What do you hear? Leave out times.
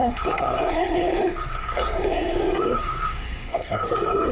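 Chickens clucking.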